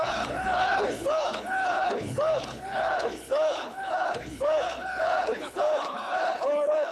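A crowd of mikoshi bearers chanting together in a rhythmic call-and-shout as they carry the portable shrine, many male voices repeating a short rising-and-falling cry about twice a second.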